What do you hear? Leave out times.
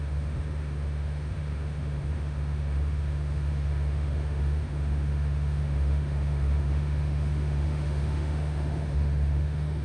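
Komatsu D20P bulldozer's diesel engine running steadily while working.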